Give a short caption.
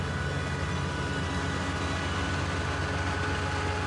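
Kubota ER448 combine harvester running steadily: a low drone from its 48-horsepower engine under many steady whining tones from the machinery.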